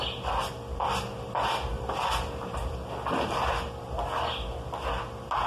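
Plastic spatula scraping over a wall freshly coated with gypsum plaster and wall putty (massa corrida), in quick repeated strokes about two a second, during the final smoothing pass. The strongest stroke comes near the end.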